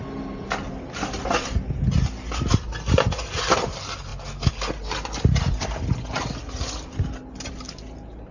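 Irregular knocks, scuffs and scrapes close by as someone climbs down an aluminium ladder into a narrow dirt trench and moves about at the bottom. They thin out near the end.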